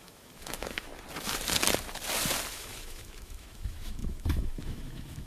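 Footsteps on the forest floor with fern fronds rustling and brushing against legs as someone walks through them. The rustling is strongest in the first half, and heavier low footfalls come later.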